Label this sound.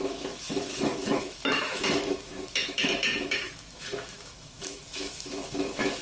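spatula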